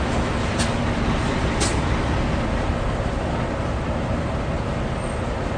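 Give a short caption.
City bus engine running steadily at a bus stop, a continuous low rumble.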